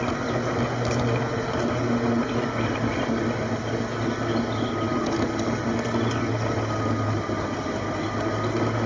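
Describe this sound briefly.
Garden-scale model streetcar's small electric motor and gearing running steadily, with a faint whine that drifts slightly in pitch and the wheels rolling on the track, heard from on board the car.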